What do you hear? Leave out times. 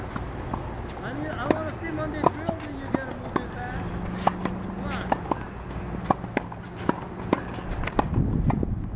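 Tennis rackets striking balls in a quick drill.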